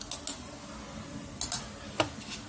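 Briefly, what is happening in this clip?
Computer mouse buttons clicking.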